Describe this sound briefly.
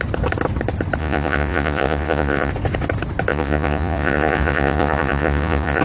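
Two chickens pecking seed from a clear plastic bowl.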